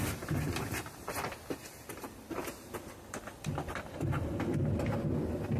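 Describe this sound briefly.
Kiln-dried sand pouring from a bag onto block paving in a steady hissing, pattering stream.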